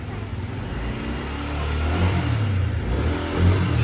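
A motorbike engine running close by, its low hum growing slowly louder, over a haze of street noise.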